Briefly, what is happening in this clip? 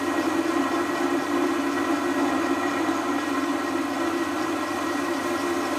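Small metal lathe running steadily while a grooving tool cuts a set-screw groove into a spinning steel shaft.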